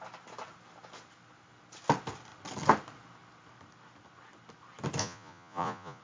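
Light clicks and knocks of small craft items being handled and set down on a desk, in a cluster about one and a half to two and a half seconds in and another about four and a half to five and a half seconds in.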